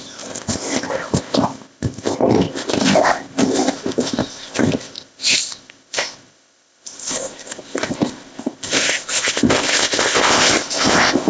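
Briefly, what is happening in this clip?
Cardboard shipping box being opened by hand: tape slit with a pen-shaped cutter and the flaps scraped and pulled back.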